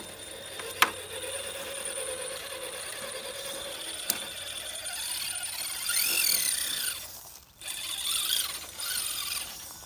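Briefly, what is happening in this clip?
Brushless motor and gears of an RC rock crawler whining, the pitch rising and falling with the throttle.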